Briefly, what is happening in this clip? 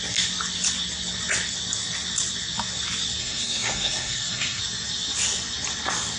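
Steady insect chorus, a high even buzz.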